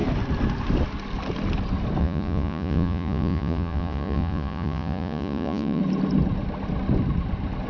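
A motorboat's outboard engine running at a steady speed: a constant hum under a rush of wind on the microphone.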